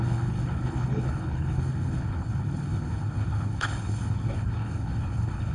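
Softball bat hitting a slow-pitch softball once, about four seconds in: a single sharp crack with a brief ring. A steady low rumble of wind runs underneath.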